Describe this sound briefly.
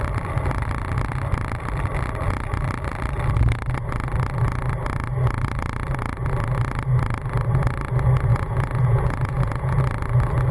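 Ride noise picked up by a handlebar-mounted camera on a road bike moving in traffic: a low rumble with a constant clicking from the bike.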